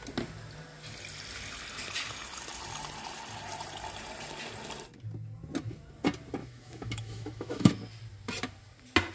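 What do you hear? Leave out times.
Keurig single-serve coffee maker brewing into a ceramic mug.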